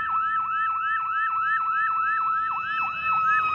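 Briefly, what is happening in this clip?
Fire truck sirens at close range.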